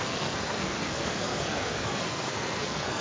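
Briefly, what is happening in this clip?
Fast-flowing floodwater rushing through a street: a steady, even rush of water noise with no breaks.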